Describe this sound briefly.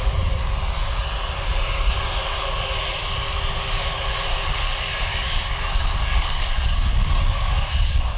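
Jet airliner engines running loudly as a plane passes on the runway: a steady rush of noise over a heavy low rumble.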